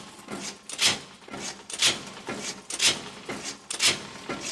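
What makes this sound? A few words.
power shear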